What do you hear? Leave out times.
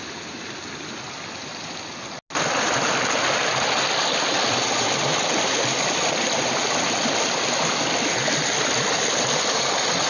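Small mountain waterfall and stream rushing and splashing over rocks, a steady rush of water.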